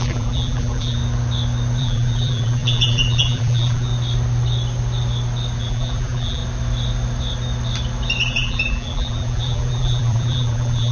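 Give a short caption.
Night-time crickets chirping in a steady, even rhythm over a low steady hum, with a few brief higher chirps now and then.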